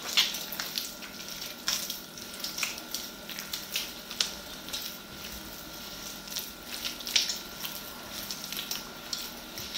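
Hands mixing and squeezing soft, wet pizza dough in a bowl: faint, irregular sticky clicks and wet sounds.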